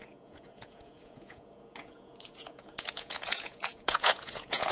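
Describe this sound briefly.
Hockey trading cards being handled, with scattered light clicks and rustles.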